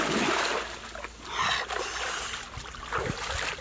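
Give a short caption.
Muddy stream water splashing and sloshing irregularly as a bamboo plunge-basket fish trap is pushed down through the shallows and a person wades.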